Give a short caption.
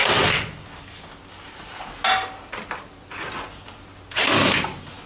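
A staple gun fires staples through foam rafter vent baffles into the roof sheathing.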